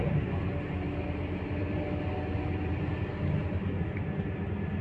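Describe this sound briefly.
Cabin noise of a Scania K230UB city bus under way: the rear-mounted five-cylinder diesel and drivetrain run with a steady low rumble.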